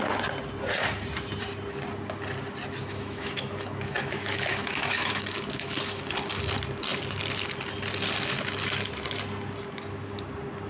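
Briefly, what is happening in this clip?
Cardboard packaging being handled and opened: scattered taps, scrapes and clicks of the box.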